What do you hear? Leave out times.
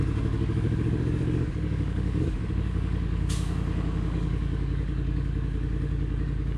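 Yamaha MT-10's crossplane inline-four engine running at low revs as the bike rolls slowly in traffic, the note rising and falling a little, with a few sharp clicks.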